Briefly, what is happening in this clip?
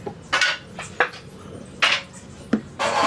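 Woodworking power tool running on wood, with a steady motor whine under the noise of the work.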